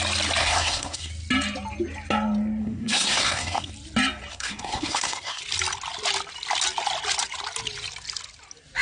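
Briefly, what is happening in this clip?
Water sloshing and splashing in an aluminium bowl as small fish are rubbed and washed by hand, coming in bursts with short pauses between.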